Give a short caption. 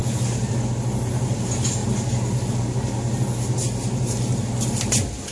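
Twin-tub washing machine's electric motor humming steadily.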